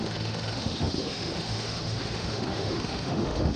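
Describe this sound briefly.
Helicopter running on the ground with its main rotor turning: a loud, steady turbine whine over the rotor's pulsing beat.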